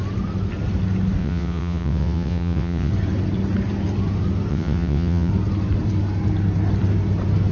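A steady low mechanical hum, like a motor or engine running without pause, with faint whines that rise and fall in pitch above it.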